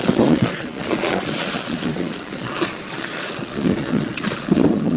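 Wind buffeting the microphone, louder in gusts about half a second in and again near the end, over water lapping at a small boat's hull. A few light knocks come from fishing gear being handled in the boat.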